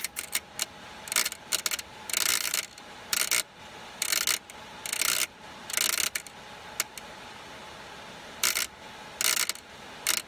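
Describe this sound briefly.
Blower relay on an air handler's control board chattering.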